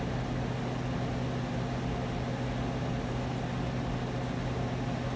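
Spirit box radio scanner putting out steady static hiss with a low, constant hum underneath, and no voice fragments coming through.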